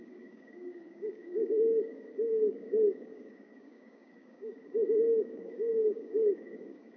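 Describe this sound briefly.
Owl-like hooting: loud, pure-pitched hoots in two quick runs of short rising-and-falling notes.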